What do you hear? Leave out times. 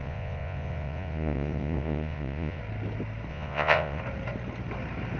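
Caterpillar 312B hydraulic excavator's diesel engine running.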